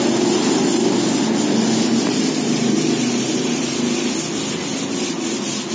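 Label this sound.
microphone noise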